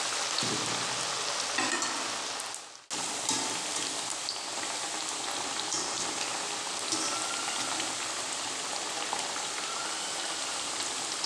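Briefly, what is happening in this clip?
Rice flour vadas deep-frying in hot oil in a steel kadai: a steady crackling sizzle, thick with small pops.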